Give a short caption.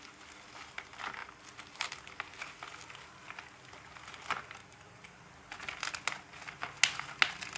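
Bubble wrap crinkling and crackling as it is handled and cut open with scissors.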